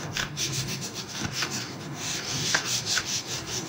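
Hands rubbing a sheet of paper down onto a paint-covered silicone craft mat to pick up a mono print: faint, quick, repeated swishing strokes of palm on paper.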